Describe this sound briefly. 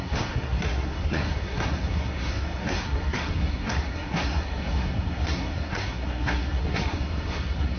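Goods train's freight wagons rolling past with a steady rumble, their wheels clattering over the rail joints in a fast, regular run of clicks.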